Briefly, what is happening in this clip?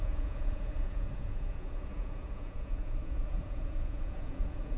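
Wind buffeting the camera microphone: a loud, steady low rumble with a fainter hiss above it.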